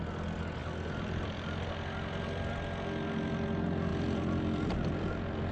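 Boat's outboard motor running steadily at low speed, a little louder for a moment about three and a half to four and a half seconds in.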